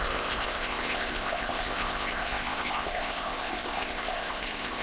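Steady trickling water: an even hiss flecked with small drip-like ticks.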